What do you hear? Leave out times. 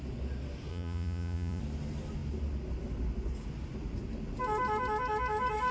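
Motor vehicle running with a steady low rumble.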